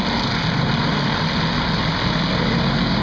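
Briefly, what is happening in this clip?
A pack of stock cars racing around a short oval track, their engines running hard together. The engine note rises and falls as cars accelerate out of the turns and sweep past.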